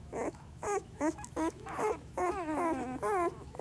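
Young puppies whining and squealing in a run of short, high cries, with one longer wavering cry about two and a half seconds in.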